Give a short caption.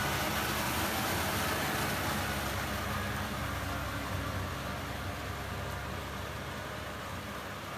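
Kubota M6040SU tractor's diesel engine running steadily under load as it drags a rotary tiller through a flooded paddy field, with water and mud churning.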